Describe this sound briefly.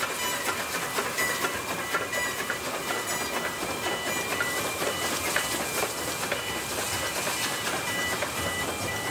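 NG/G16 Garratt steam locomotive moving slowly with its train, exhaust and running noise steady.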